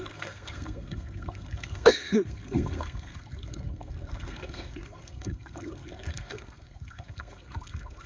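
Water lapping and trickling around a small floating raft of plastic drums. There is one short, loud, sharp sound about two seconds in.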